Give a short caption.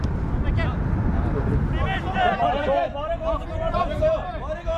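Voices shouting and calling across a football pitch during play.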